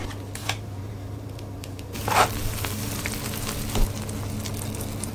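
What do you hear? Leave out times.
Kitchen cooking sounds: sliced vegetables and mushrooms tipped off a wooden cutting board into a saucepan, with scattered knocks and clinks of utensils against the pot and a glass bowl, over a steady low hum.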